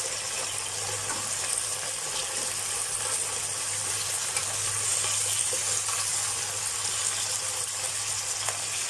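Thin slices of marinated pork steak sizzling steadily in hot oil in a frying pan, with a small click of metal tongs near the start. A steady low hum runs underneath.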